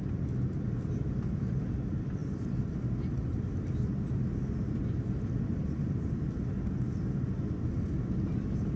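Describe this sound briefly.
Steady low rumble inside an Airbus A330-200 cabin over the wing: engine and airflow noise during the final approach and landing roll.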